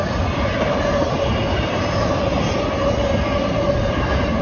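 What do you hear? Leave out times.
A long CSX intermodal freight train passing at speed: the steady rumble and clatter of its cars' wheels on the rails.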